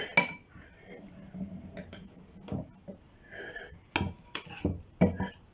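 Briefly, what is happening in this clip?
Metal spoon scraping and clinking against a ceramic bowl as a soft microwave sponge pudding is cut in half and scooped out into another bowl, in scattered short clinks and scrapes.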